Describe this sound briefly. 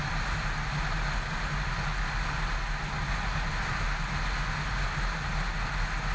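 Yamaha FZ6 motorcycle at steady highway cruising speed: wind rushing over the camera microphone, mixed with the 600 cc inline-four engine running steadily and road noise. Loud and unchanging throughout.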